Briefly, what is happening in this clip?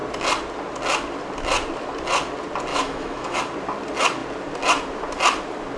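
Rotary egg beater whisking a raw egg in a glass bowl: a steady rasping whir of the blades through the liquid.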